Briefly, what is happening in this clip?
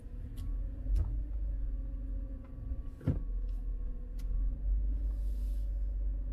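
Car driving slowly, heard from inside the cabin: a steady low rumble with a faint hum that rises and falls slightly in pitch.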